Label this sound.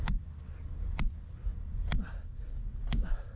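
hammer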